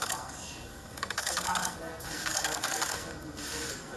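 Camera shutters firing in rapid bursts, about four bursts of fast clicks each lasting around half a second, over a faint voice in the room.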